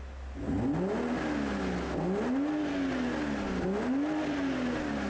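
BMW M340i's B58 turbocharged 3.0-litre inline-six on the stock exhaust, free-revved so the engine note rises and falls in about three smooth swells.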